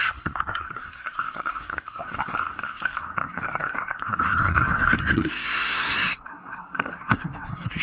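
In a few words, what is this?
underwater bubbles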